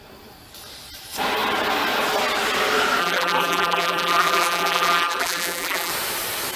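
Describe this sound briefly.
Oxy-fuel cutting torch hissing as it cuts through the steel plate of a locomotive saddle tank.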